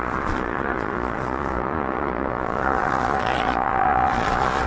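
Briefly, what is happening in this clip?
Steady outdoor background noise with indistinct voices, a hum of vehicles and wind rather than any single clear event.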